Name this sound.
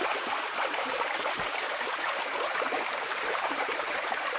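stream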